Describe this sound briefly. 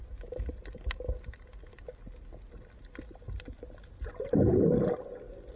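Muffled underwater sound from a camera beneath the surface: water sloshing and gurgling as a spearfisher swims, over a steady hum.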